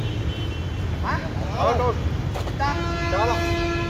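Sharp racket hits on a badminton shuttlecock over a steady low traffic rumble. A vehicle horn sounds for about a second near the end.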